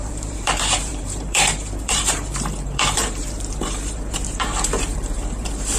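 A serving spoon tossing a freshly dressed orzo salad in a large ceramic bowl: soft wet stirring with a dozen or so irregular clicks and scrapes of the spoon against the bowl.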